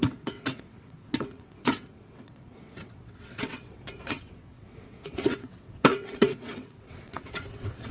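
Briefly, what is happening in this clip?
A metal shovel scraping and knocking through the embers and charred logs of a wood fire, pushing them against a concrete block.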